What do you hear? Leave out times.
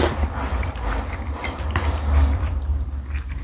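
A person eating instant noodles: chewing.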